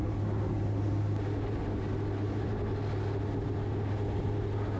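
Fishing boat running at speed under outboard power: a loud, steady engine drone with rushing noise over it, cutting off suddenly near the end.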